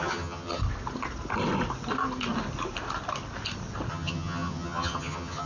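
Close-up crunching and chewing of tortilla chips, scattered sharp crunches and clicks, with a brief pitched voice sound about one and a half seconds in.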